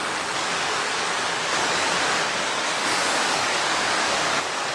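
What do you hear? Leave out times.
Steady hiss of rain falling, shifting slightly in level a few times.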